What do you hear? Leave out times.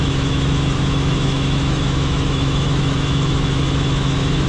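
Helicopter in flight: a steady, loud drone of engine and rotors, with a constant low hum and a thin high whine.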